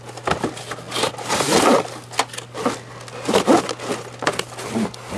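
Cardboard box and plastic wrapping scraping and crinkling as a toy blaster is slid out of its packaging, in a string of irregular pulls and rustles.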